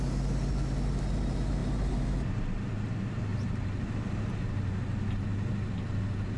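7.3 L Power Stroke turbo-diesel V8 of an old Ford truck running steadily under load while towing a trailer. Its note drops to a lower pitch about two and a half seconds in.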